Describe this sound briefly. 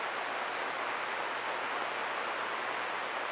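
CB radio receiver on channel 28 hissing with open-channel static between transmissions.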